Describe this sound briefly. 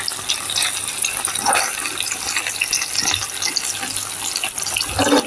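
Floured chicken breast pieces sizzling and crackling in hot oil in a frying pan as they are turned over with a fork to fry the other side, with a few light knocks of the fork against the pan.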